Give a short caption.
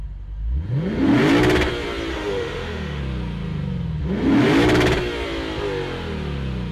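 2022 Lexus IS 500 F Sport Performance's 5.0-litre naturally aspirated V8 free-revving while parked, heard at the exhaust.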